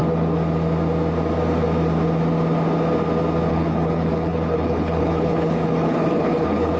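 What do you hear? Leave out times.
Cabin noise of a Saab 340B turboprop airliner in flight: the steady drone of its General Electric CT7 turboprop engines and propellers with a high whine above it.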